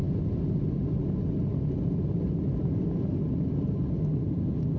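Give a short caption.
Embraer E175 jet's twin GE CF34-8E turbofans at takeoff thrust, heard inside the cabin over the wing.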